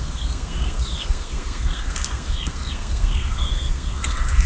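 Small birds singing: a quick string of short chirping notes, over a steady low rumble. One sharp click comes about three quarters of the way through.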